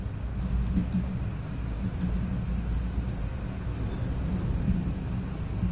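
Computer keyboard typing a short sentence, keystrokes coming in several quick runs with short pauses between, over a steady low hum.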